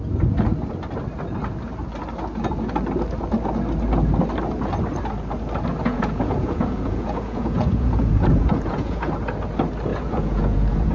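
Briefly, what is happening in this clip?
Hitachi Zaxis 130 excavator's diesel engine running under load while the machine travels and works its boom, with frequent clanks and knocks from the steel tracks and the arm.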